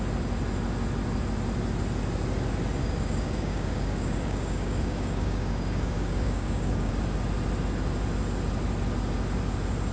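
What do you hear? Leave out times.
Engine-room din of a container ship's slow-speed two-stroke main diesel engine running steadily: a constant loud mix of deep rumble and hiss.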